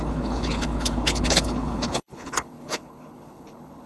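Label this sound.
handling noise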